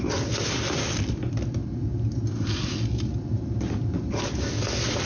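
Dry basmati rice grains rustling into a plastic colander in about three short bursts.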